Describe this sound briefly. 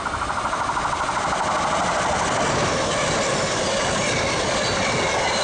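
A train passing close by.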